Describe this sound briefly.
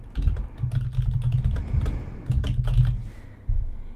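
Typing on a computer keyboard: runs of keystrokes in several short bursts with brief pauses between them.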